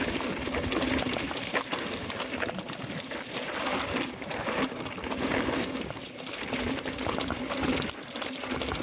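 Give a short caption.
Mountain bike rolling over rough, rocky dirt singletrack: tyres crunching on stones and gravel and the bike rattling, with many small knocks and clatter.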